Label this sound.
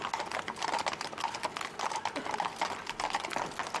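horse hooves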